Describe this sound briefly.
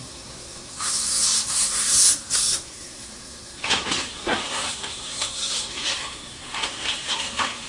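Surgical suction aspirating in the mouth: irregular hissing and slurping bursts.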